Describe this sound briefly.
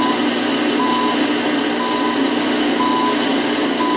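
CHU Canada time-signal station on 3.330 MHz heard through a home-built shortwave receiver.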